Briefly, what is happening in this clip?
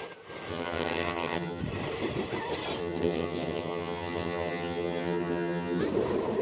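Passenger train coaches rushing past close by at speed.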